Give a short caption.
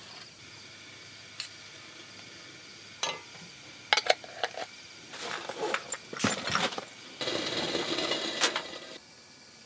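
Hot water poured from a stainless kettle into a steel camping mug, rising in pitch as the mug fills.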